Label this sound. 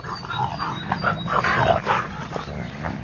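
dog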